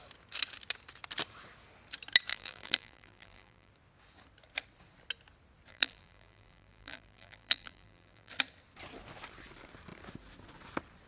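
Shock-corded aluminium poles of a Helinox folding table frame being unpacked and snapped together. A flurry of clicks and clacks with fabric rustling comes first, then single sharp clicks every second or so, and rustling again near the end.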